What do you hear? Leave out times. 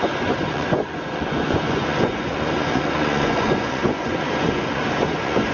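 A motor engine running with a steady drone that holds at an even level throughout.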